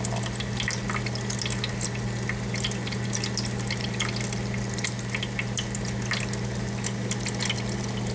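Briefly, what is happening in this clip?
Electric pet water fountain running: the pump's steady low hum under the trickle of its stream falling into the bowl, with frequent irregular small splashes and ticks as a cat laps at the falling water.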